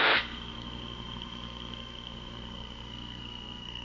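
A voice cuts off in the first half-second, then near silence on an aircraft intercom feed: faint hiss with a thin, steady high-pitched whine and a fainter lower one, sinking very slightly in pitch. No engine noise comes through.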